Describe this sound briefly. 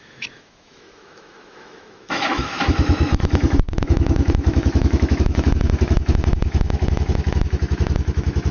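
A few quiet clicks and handling knocks.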